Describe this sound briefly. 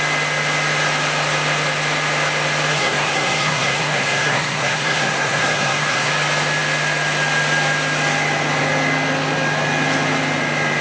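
Doosan Puma MX2500 LST CNC lathe running.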